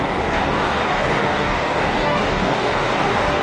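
Cabo 45 Express sportfishing boat under way: the steady drone of its inboard diesel engines mixed with wind and rushing water. A single sharp click near the end.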